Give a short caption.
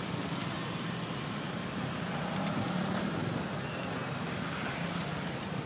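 A steady low hum, like a distant motor, under a haze of outdoor background noise.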